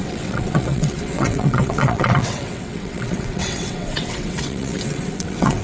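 A run of short metallic clicks and knocks, the heaviest about two seconds in, with one more knock near the end: front drivetrain parts of a Polaris Ranger being handled by a gloved hand.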